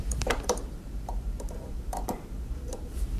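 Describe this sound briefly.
Light, irregular metallic clicks and scrapes of a screwdriver and pliers working a small screw and nut into the frame of a 1920s Monroe mechanical calculator, over a steady low hum.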